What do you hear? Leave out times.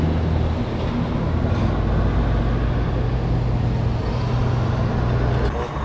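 A car engine running steadily, a low hum whose pitch shifts slightly now and then, with a few faint clicks over it.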